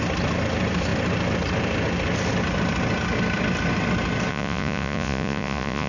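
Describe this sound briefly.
Solé Diesel Mini 40 Td marine inboard turbodiesel, a Mitsubishi-based engine, idling steadily.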